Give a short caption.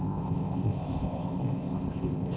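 Underwater sound of scuba divers breathing through their regulators: a steady low underwater rumble.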